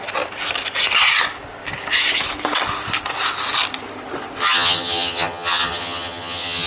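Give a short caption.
CD booklet being slid out and its pages turned by hand: a string of papery swishes and rustles.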